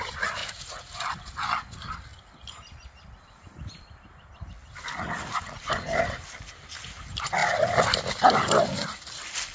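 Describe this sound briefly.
Two dogs play-fighting and chasing each other.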